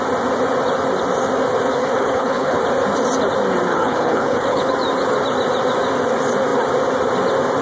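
Steady, dense buzzing hum of a large swarm of honeybees flying around an opened hive box.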